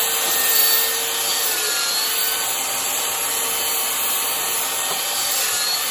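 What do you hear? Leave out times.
Corded electric belt sander running steadily against wooden fence boards, sanding them. It makes a constant rushing noise with a faint steady hum under it.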